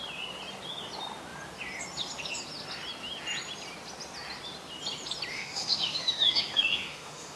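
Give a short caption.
European goldfinch singing.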